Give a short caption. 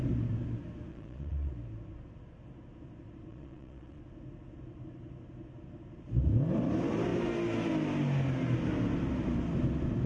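2013 Ford Mustang GT's 5.0 L V8 through its stock exhaust.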